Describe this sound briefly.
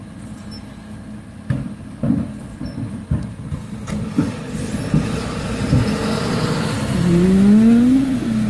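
Mercedes-Benz refuse collection lorry's diesel engine running as it moves up the street.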